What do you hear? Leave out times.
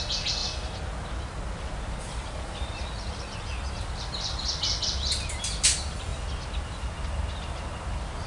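Pressure cooker whistle blowing.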